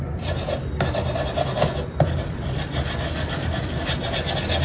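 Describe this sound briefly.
A cloth pad rubbing back and forth along the edge of an MDF speaker-grille frame, spreading glue.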